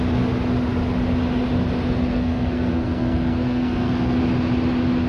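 A steady machine hum holding one constant low tone with overtones, over an even rushing noise.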